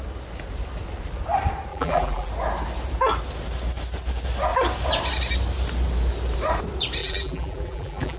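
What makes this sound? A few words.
bird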